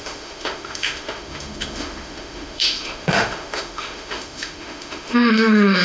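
Small wet clicks and squishes of hands peeling shellfish and of eating, with a sharp crack about halfway through. Near the end, a woman's long, falling hummed "mmm".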